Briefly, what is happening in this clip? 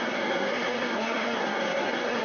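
Air Tractor agricultural plane's Pratt & Whitney PT6A turboprop idling on the ground, propeller turning slowly. It runs as an unchanging hum with a dense whooshing hiss over it.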